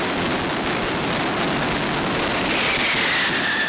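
Huge string of fuse-linked thunder firecrackers (truenos de mecha) going off in an unbroken, very loud barrage of bangs too close together to separate. About three seconds in, a firework whistle joins and falls in pitch for about a second.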